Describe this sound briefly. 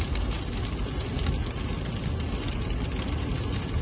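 Car driving on a wet road in the rain, heard from inside the cabin: a steady low rumble of engine and tyres with a hiss of spray and rain.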